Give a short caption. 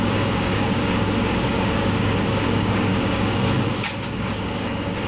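Steady low mechanical hum of a running motor.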